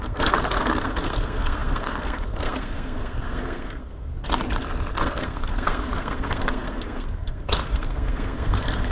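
Ibis Ripmo mountain bike rolling fast down a dry dirt jump trail: tyres crunching over dirt and loose gravel, the bike's chain and parts rattling, with wind rumbling on the microphone. The noise dips briefly three times.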